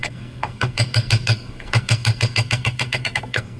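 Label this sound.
chisel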